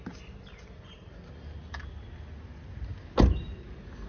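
Maruti Suzuki Swift Dzire's front door shut with a heavy thump about three seconds in, then a smaller thud and click about a second later as the rear door handle is pulled to open the back door.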